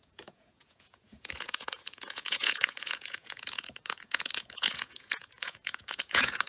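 Foil wrapper of a Panini Prizm Draft Picks trading card pack crinkling and tearing as hands work a stubborn pack open. The crackling starts a little under one and a half seconds in and keeps on in quick rustles.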